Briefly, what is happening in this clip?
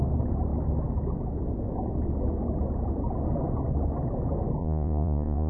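Steady, dull low rumble of underwater ambience picked up by a submerged camera, with no high tones and no distinct events.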